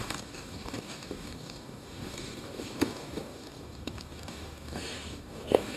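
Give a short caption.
Handling noise of a hand-moved action camera: rustling close to the microphone.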